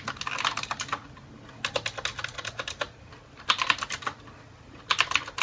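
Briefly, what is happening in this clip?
Typing on a Qwerkywriter S typewriter-style mechanical keyboard.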